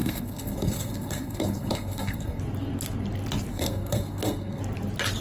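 A fork stirring wet shredded beef and egg in a glass baking dish, knocking and clinking against the glass in irregular taps.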